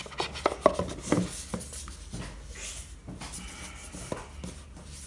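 A black rigid cardboard gift box being handled and folded shut: cardboard rubbing and sliding against hands and board, with a few light knocks, the sharpest about half a second in.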